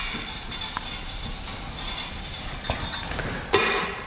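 A handheld whiteboard eraser rubbing back and forth across a whiteboard in steady scrubbing strokes. A short, loud knock comes near the end.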